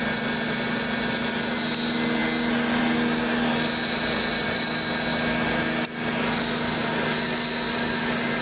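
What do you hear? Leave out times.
CNC router's high-speed HSD electrospindle running under load while its cutter mills a curved workpiece: a steady high-pitched whine over a lower hum.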